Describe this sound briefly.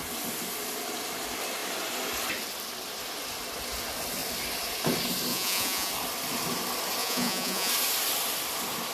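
Boneless mutton pieces hissing and sizzling in hot oil with browned onions as the meat's water hits the oil.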